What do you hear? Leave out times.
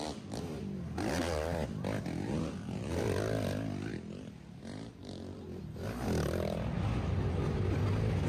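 Racing ATV engines revving hard under load on a dirt hill climb, the engine note rising and falling.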